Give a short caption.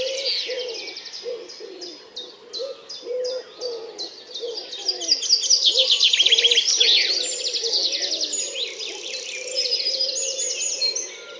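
Songbirds singing.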